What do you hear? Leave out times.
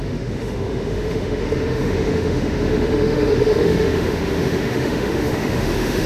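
Street traffic: a motor vehicle passing.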